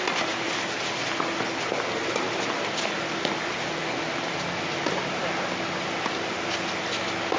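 Tennis ball struck by rackets and bouncing on the court: a scattered series of sharp pops, the loudest near the end, over a steady faint hum.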